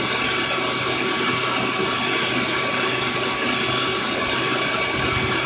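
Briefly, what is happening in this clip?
Aquarium filter running in a turtle tank: a steady wash of circulating water with a constant low hum.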